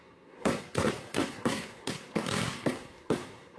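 Consumer aerial fireworks bursting overhead: after a brief lull, a quick irregular string of about nine sharp bangs.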